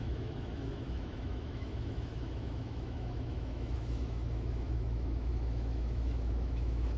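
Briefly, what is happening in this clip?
Tokyo Metro 05 series electric train heard from inside the passenger car: a steady low rumble of wheels on rail and running gear as the train slows for its station stop.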